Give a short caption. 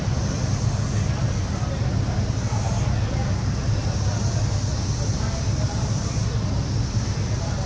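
Steady outdoor noise: a low even hum under a constant hiss.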